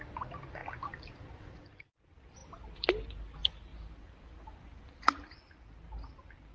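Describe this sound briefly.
Water dripping and small splashes at the side of a small boat on a river: a handful of separate drips and plops over a low steady background.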